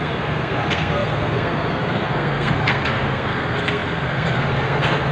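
Volvo wheeled excavator's diesel engine running steadily as it digs, with a constant low hum and a few short knocks of the bucket in the pit.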